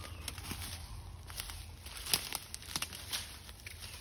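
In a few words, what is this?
footsteps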